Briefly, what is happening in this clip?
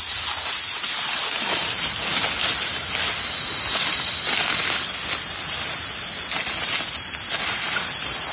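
Scraping and rustling of a small digging tool and fingers working the soil and dry leaves to dig termite mushrooms out of the ground, in short irregular strokes, over a steady high hiss.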